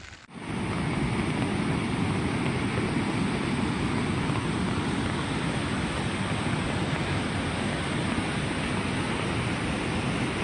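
Steady rushing of a swollen river in flood, fast water running over submerged ground. It starts suddenly about half a second in and then holds even.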